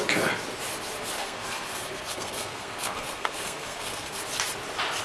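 Wooden graphite pencil scratching across drawing paper in faint, short strokes as lines are sketched.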